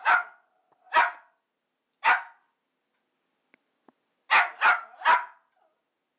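Small shaggy terrier barking: eight sharp barks, a quick run of three at the start, two single barks, then another quick run of three about four and a half seconds in.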